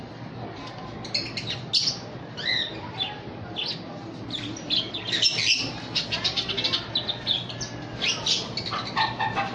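Small caged parrots, lovebirds among them, chirping and squawking in quick, short, high calls. The calls are sparse at first and become a busy overlapping chatter from about halfway through.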